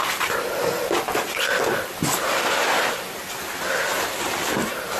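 Woven fabric of a garment rustling and brushing as it is handled and spread on a wooden table, with a few light clicks and knocks.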